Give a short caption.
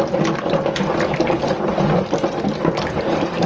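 Black walnuts in their shells being scrubbed and swirled by hand in water in a stainless steel sink: a dense, continuous clatter of hard shells knocking against the metal and each other, with water sloshing. This is the first wash, as the dark husk sludge comes off the nuts.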